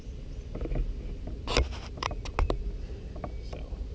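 A handful of sharp clicks and knocks from gear being handled aboard a pedal kayak, the loudest about two seconds in.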